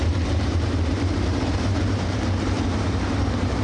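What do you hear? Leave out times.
A field of dirt late model race cars, 602 crate V8 engines, running together around the track in a steady loud roar.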